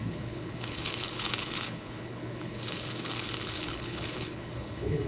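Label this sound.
fork cutting food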